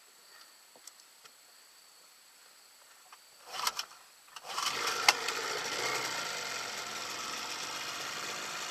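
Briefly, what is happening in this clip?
Johnson 15 hp outboard motor cold-started.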